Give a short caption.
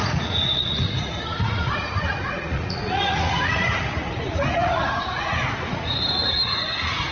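A basketball being dribbled and bouncing on a hardwood gym court during play, with players' footfalls and scattered voices echoing in a large hall.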